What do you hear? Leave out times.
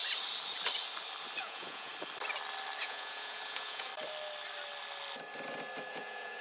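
Hollow-chisel mortiser cutting mortises in a red hardwood beam: the motor runs with a steady whine while the square chisel and auger plunge into the wood. The cut goes as a dense run of short knocks and crackles from the chips.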